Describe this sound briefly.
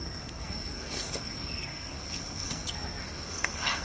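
A high, steady insect drone, as of a cricket or cicada, with scattered soft clicks and taps.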